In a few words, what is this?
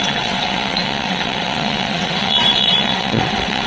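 traffic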